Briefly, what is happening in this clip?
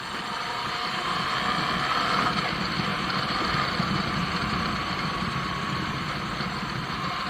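Moto Guzzi V85 TT's air-cooled V-twin running as the bike rides along and picks up speed, mixed with wind rush.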